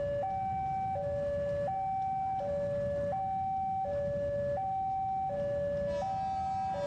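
Indonesian railway level-crossing alarm sounding its steady two-tone high-low warning, each tone held under a second, while the barrier is down for an oncoming train. A low rumble runs underneath, and a buzzier, higher sound joins near the end.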